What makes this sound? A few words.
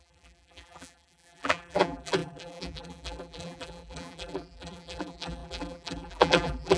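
tools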